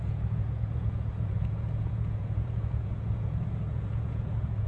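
Steady low drone of a vehicle's engine and road noise heard from inside the cabin.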